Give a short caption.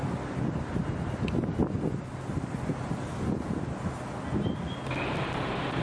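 Wind buffeting a handheld camera's microphone: a gusty low rumble that surges irregularly, over a steady low hum.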